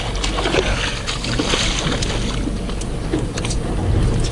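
Steady low rumble of a boat on open water with wind on the microphone, and a few faint knocks and splashes as a small fish is lifted out beside the hull.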